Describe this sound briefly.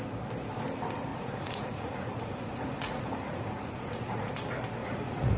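Burning, charred wooden matchsticks crackling.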